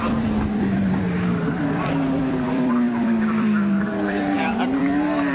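Racing motorcycle engines running at high revs, their note sliding slowly lower, then dipping briefly and climbing again about four and a half seconds in.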